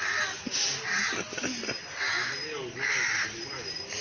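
A bird calling four times, about a second apart, over a low, wavering voice.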